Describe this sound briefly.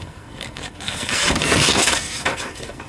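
Handling noise from a phone being moved and set in place.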